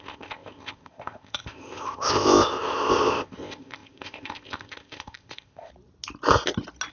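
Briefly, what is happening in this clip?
Close-miked eating of cheese ramen noodles.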